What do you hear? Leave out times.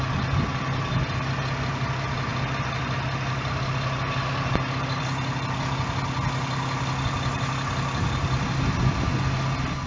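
GM 3.6-litre High Feature V6 in a Chevrolet Camaro idling steadily, reassembled after a timing chain and head gasket replacement.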